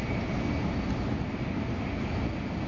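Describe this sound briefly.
Cabin running noise of a Tokaido Shinkansen N700-series Nozomi train at speed: a loud, steady rumble of wheels and rushing air, with a faint high hum over it.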